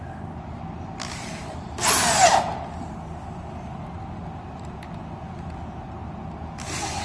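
Bosch drill driving a wood screw into the wooden roof board: a short faint whir, then a louder run of about half a second starting around one and a half seconds in, and another run beginning near the end.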